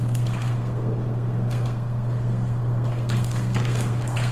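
Typing on a backlit gaming keyboard: a few keystrokes at the start, one about halfway, then a quicker run of key clicks near the end. A steady low hum runs underneath.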